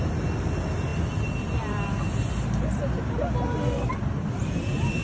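Outdoor street ambience: a steady low rumble of traffic noise, with faint voices of people nearby now and then.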